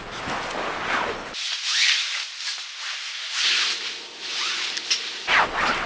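Rustling and scraping of someone crawling slowly across cardboard sheets on the floor. For about four seconds in the middle the sound turns thin, with its low end gone, as if heard over a phone line.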